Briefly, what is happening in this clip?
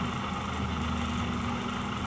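A steady, machine-like hum over a faint hiss, unchanging throughout.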